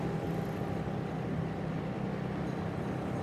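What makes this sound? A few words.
motorbike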